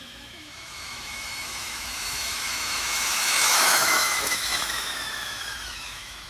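Electric Losi 8ight 1/8-scale RC buggy on a full-throttle speed run: a high motor and drivetrain whine with tyre hiss that builds as it approaches, peaks as it passes about three and a half seconds in, then drops in pitch and fades as it races away.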